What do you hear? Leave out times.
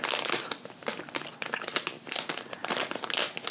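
Paper and plastic sticker packaging crinkling and rustling as hands handle it, with many small irregular crackles.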